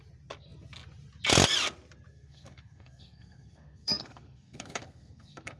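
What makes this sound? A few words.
power drill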